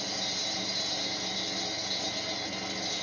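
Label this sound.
concrete saw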